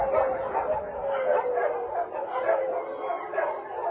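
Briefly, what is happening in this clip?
Many shelter dogs barking and yipping at once in a dense, unbroken chorus, with drawn-out howls sliding in pitch mixed in.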